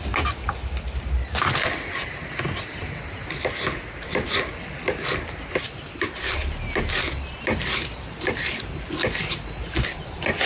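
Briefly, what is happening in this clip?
Knife chopping on a wooden cutting board.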